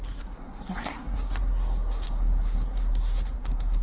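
Aluminium hair foil crinkling and crackling in short irregular bursts as it is folded and pressed closed over a section of hair, over a steady low hum.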